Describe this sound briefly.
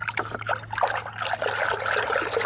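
Water splashing and swishing in a basin as a hand scrubs a toy under the surface.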